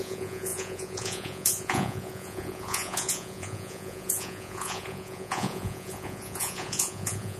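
Fully automatic double-die paper plate making machine running: a steady motor hum under irregular sharp clacks, about one or two a second, as it presses and ejects foil plates.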